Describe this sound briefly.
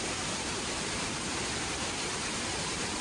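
Steady rush of a waterfall's falling water, an even hiss with no let-up.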